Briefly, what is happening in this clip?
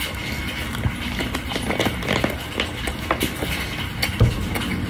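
Close-up eating sounds: biting and chewing rice-and-shredded-chicken rolls wrapped in crisp seaweed sheets, heard as scattered soft crunches and small clicks.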